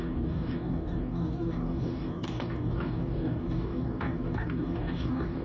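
A few light, scattered clicks and taps as apple slices and plastic food containers are handled and set down, over a steady low hum.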